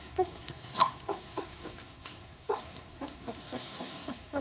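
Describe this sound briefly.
Yorkie puppy crying.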